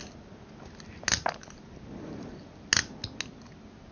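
A few short, sharp clicks: one a little over a second in, then two close together around three seconds, over faint room tone.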